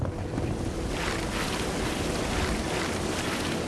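Shallow river water rushing steadily.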